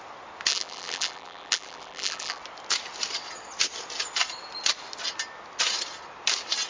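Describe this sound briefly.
A shovel digging into loose gravel, with repeated irregular scrapes and crunches of stones as the blade bites and the gravel is thrown.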